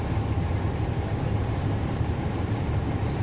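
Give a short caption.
Cummins ISL9 inline-six diesel of a 2012 NABI 40-SFW transit bus, heard from inside the bus, running steadily.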